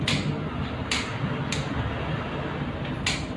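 Dog nail clippers cutting a dog's toenails: four sharp snips, unevenly spaced.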